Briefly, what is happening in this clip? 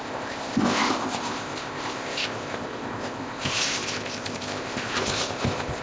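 Plastic sheeting rustling and crinkling as it is handled, in irregular bursts, with a few sharp clicks and knocks.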